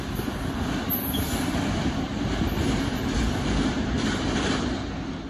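Double-stack intermodal container train rolling away on the rails: a steady rumble of wheels and cars. It fades out quickly near the end.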